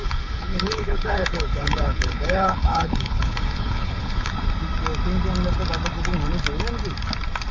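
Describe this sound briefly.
Motorbike riding through rain: steady wind and road rumble with the engine running underneath, and scattered sharp ticks of raindrops striking the camera. A voice talks over it in several stretches.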